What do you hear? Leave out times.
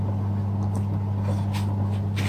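Hands kneading soft plain-flour naan dough in a bowl: irregular small squelches and sticky slaps of the wet dough, over a steady low hum.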